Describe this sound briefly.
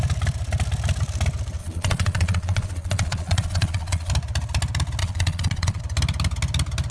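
Harley-Davidson Evolution air-cooled V-twin engine in a VW Beetle being started.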